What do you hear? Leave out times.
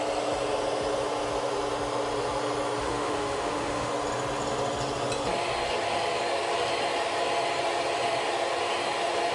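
Handheld electric mixer running steadily at speed, its beaters whipping milk and gelatin in a glass bowl.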